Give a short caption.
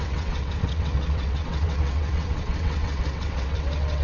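Boat engine idling steadily, mostly a low, even hum.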